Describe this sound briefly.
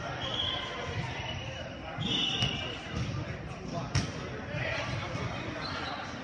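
Indoor volleyball rally on a hardwood gym court: sharp smacks of hands striking the ball several times, short high sneaker squeaks, and players calling out, all echoing in the large hall.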